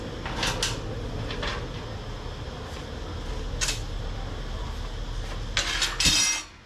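Sharp metal clinks as steel pieces are set down on a perforated steel welding table, then a quick run of ringing clanks near the end as long steel bars are laid on the table. A steady low hum runs underneath and stops about six seconds in.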